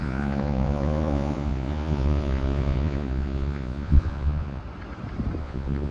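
A vehicle engine running with a steady low rumble, with wind on the microphone; a single thump about three and a half seconds in.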